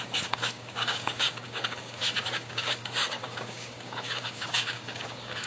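Marker pen writing a word on paper: faint, quick scratchy strokes.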